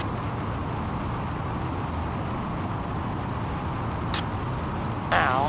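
Light aircraft's piston engine and propeller droning steadily at cruise power of about 2,500 RPM, mixed with airflow noise. There is a brief click about four and a half seconds in, and a voice starts near the end.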